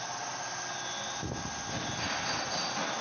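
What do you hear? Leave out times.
Steady loud mechanical noise with faint high squeals.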